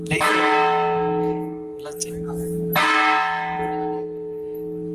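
Large temple bell struck twice, about two and a half seconds apart, each stroke ringing on until the next.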